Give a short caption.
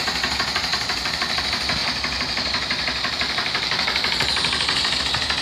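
Bengs-Modellbau Danni #3 stationary model steam engine running steadily with a fast, even beat.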